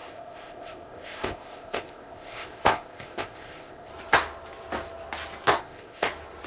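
Rollator walker knocking and clacking on the floor as it is pushed along in short steps: sharp irregular knocks about every half second to a second.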